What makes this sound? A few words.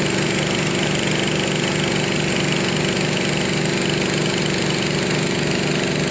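engine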